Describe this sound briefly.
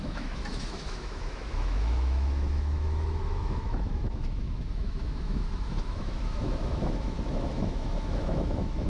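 A Subaru driving slowly over a rough sandy dirt track, with a steady rumble of tyres and running gear and wind on the microphone.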